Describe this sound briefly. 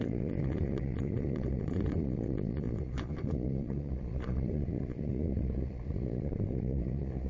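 Car being driven along a road, heard from inside through a dashcam's microphone: a steady low road and engine rumble.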